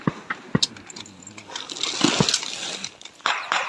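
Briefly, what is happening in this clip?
Rifle fire in a firefight: many sharp shots, some single and some in rapid bursts.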